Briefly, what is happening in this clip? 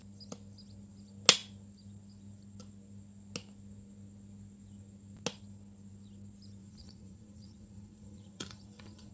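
Small hard parts being handled and set down.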